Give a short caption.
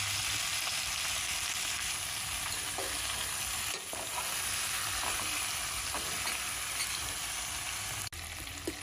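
Chicken feet sizzling as they fry in hot oil and burned curry, stirred and turned with a metal fork, with a few sharp clinks of the fork against the pan now and then.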